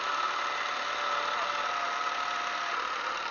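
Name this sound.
machine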